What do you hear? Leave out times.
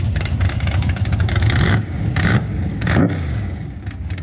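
Drag-racing car engine at full throttle: a long stretch of loud, rough, rumbling noise.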